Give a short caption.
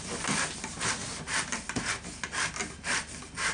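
Maypole's plastic threaded sleeve being screwed by hand into its plastic base.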